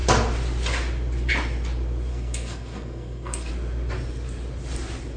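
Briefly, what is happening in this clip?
Steady low hum with a handful of scattered sharp clicks and knocks.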